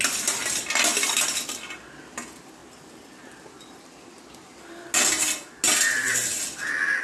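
A spoon scraping and clinking against a non-stick pan while fried cashews and raisins are spread over layered biryani rice, in a few short bouts with a quieter pause in the middle.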